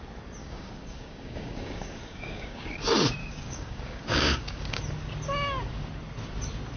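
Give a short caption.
Kittens mewing: three thin calls, each falling in pitch and spread through the clip, the last one the highest, with small high chirps between them. Several sharp knocks are the loudest sounds, over a steady high whine.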